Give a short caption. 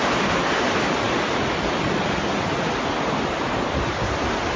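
Ocean surf.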